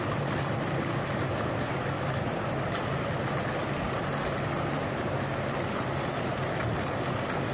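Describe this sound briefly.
Steady rushing of a flowing shallow river.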